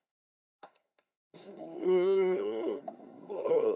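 A man's wordless groaning vocal sound starts about one and a half seconds in and lasts about a second and a half. A second, shorter groan follows near the end.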